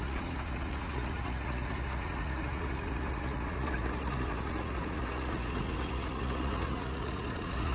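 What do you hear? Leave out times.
Heavy diesel earthmoving machinery running steadily: a bulldozer and dump trucks at work. The low engine note shifts a few times.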